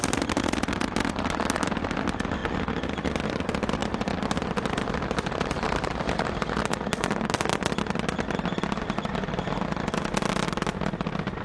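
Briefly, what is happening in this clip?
Falcon Heavy rocket's 27 Merlin engines heard from a distance during ascent.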